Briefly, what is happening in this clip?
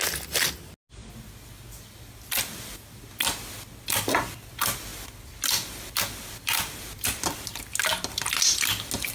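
Hands squeezing and pressing thick slime, trapped air pockets popping in sharp clicks.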